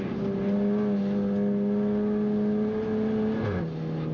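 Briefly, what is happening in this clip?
Audi S3 2.0 TFSI turbocharged four-cylinder engine in a modified VW Caddy, heard from inside the cabin, pulling at high revs under full load.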